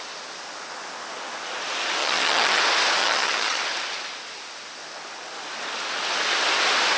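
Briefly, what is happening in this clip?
Black Sea surf.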